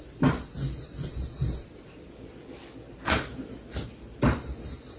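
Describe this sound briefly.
Rolling pin working dough flat on a wooden chopping board.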